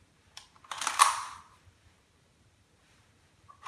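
Two short scrapes of hard plastic as the spin wheel on top of a LOL Surprise Confetti Pop ball is twisted by hand, the first and louder about a second in, the second near the end, with a small click just before the first.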